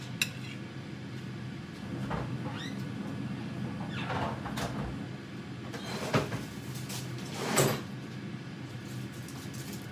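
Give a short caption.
Kitchen handling sounds.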